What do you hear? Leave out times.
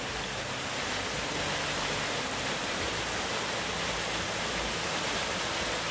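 Waterfall on a rocky fell stream.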